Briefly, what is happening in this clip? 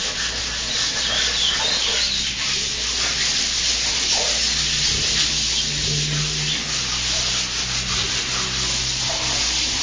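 Walls being sanded by hand with sandpaper by two people working at once: a continuous scratchy rubbing made of many overlapping strokes.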